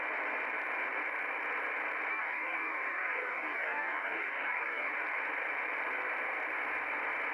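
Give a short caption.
Shortwave receiver in upper sideband on 4625 kHz giving a steady band of static hiss, with the buzzing tone of the Russian 'Buzzer' station (UVB-76) just barely above the noise floor.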